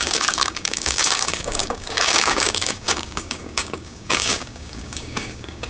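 Plastic-foil wrapper of a 2021 Optic football hobby pack crinkling and being torn open in the hands, in irregular bursts, loudest a little over two seconds in.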